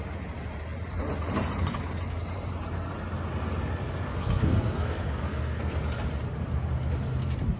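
The Cummins ISX15 diesel engine of a 2016 International 9900i truck tractor running as the truck pulls away over gravel, its low steady drone growing louder as it drives off.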